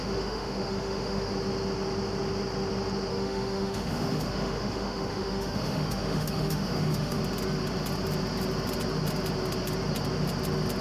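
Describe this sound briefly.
Truck-mounted borewell drilling rig running steadily.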